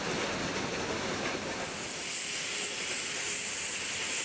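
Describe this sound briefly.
Two Shay geared steam locomotives double-heading a long, heavy passenger train upgrade: a steady hiss of steam over the running noise of the train.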